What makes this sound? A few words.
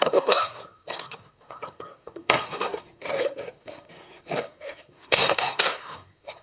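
can opener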